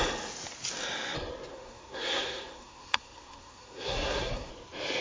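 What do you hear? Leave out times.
A person breathing hard.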